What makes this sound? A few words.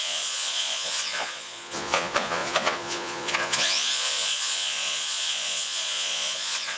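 miter saw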